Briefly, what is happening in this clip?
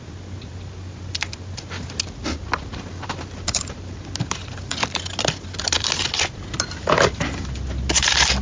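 Small clicks and taps of hands and tools working on a smartphone during a screen replacement, scattered and irregular.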